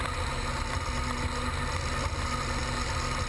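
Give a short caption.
Ford pulling tractor's diesel engine running hard as it drags the pulling sled.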